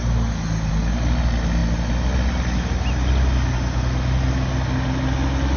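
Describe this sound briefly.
A semi-truck's diesel engine running as the tractor-trailer pulls slowly past: a steady deep rumble with a continuous hiss above it.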